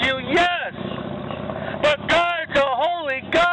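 A man preaching in a loud, shouting voice that distorts. About half a second in, his voice breaks off for about a second and steady street traffic noise fills the gap.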